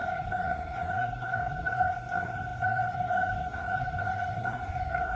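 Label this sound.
crossing bell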